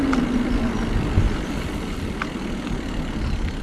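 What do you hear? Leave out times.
A vehicle's motor hums while it is ridden along a street. The hum rises a little in pitch.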